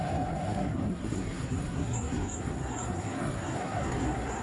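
Heavy tow truck running along a road while towing a bus, with steady road and engine noise. A steady whine stops about a second in, and faint high chirps go on throughout.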